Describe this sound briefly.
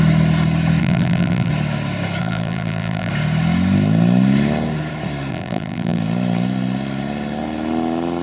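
Passenger coaches rolling past close by.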